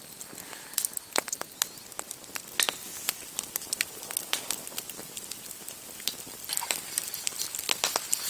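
Wood fire crackling, with sharp, irregular pops; the loudest come about halfway through and near the end.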